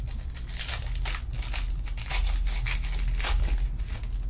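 Foil wrapper of a Panini Prizm UFC trading-card pack being torn open and crinkled by hand, a run of irregular sharp crackles.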